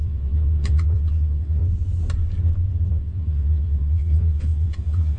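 Steady low rumble of a moving vehicle heard from inside, with scattered light clicks and knocks.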